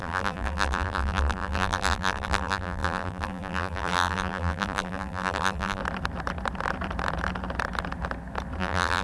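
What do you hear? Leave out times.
Steady riding noise on a bicycle: a low rumble of wind on the microphone and tyres on the road, with frequent small clicks and rattles.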